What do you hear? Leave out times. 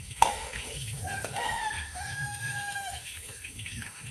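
Steady sizzling and bubbling from a wok of melted margarine and chili sauce stirred over a wood fire.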